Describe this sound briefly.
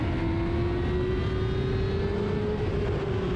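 Sport motorcycle engine at track speed, its pitch rising and falling several times as the throttle is opened and closed through the corners, over constant wind rush.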